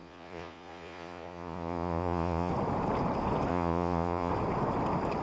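Rush of water along a sailing yacht's hull mixed with wind noise as the boat sails. It builds up about two seconds in and then holds steady.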